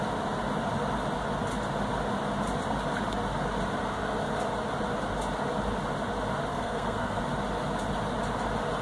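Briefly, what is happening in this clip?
A steady mechanical hum with a noisy hiss over it. A few faint light ticks come through, as cardboard jigsaw pieces are handled and slotted together.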